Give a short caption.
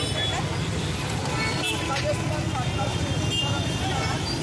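Street traffic with a steady low engine rumble, under several people's voices talking loudly over one another in a heated argument.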